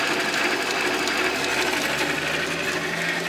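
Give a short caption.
1960s Craftsman horizontal metal-cutting bandsaw running steadily on its single-phase capacitor-start motor, with the belt and blade turning but nothing being cut.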